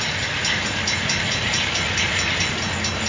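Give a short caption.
Diesel locomotives at the rear of a coal unit train running past and moving away, with wheels clacking over the rail joints.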